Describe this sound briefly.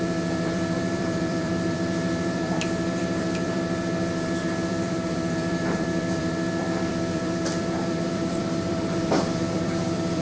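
Electric egg incubator running with a steady motor hum, with a few faint clicks.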